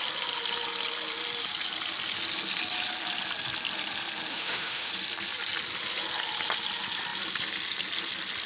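Tilapia frying in hot oil: a steady sizzle with a few sharp pops, about five and six and a half seconds in.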